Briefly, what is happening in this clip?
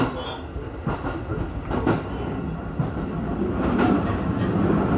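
Ome Line electric commuter train running along the track: steady rolling rumble with rail clicks.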